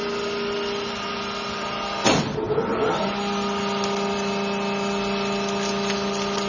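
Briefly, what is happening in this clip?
A bagging baler's motor running with a steady hum while the compressed bale is pushed out into a plastic bag.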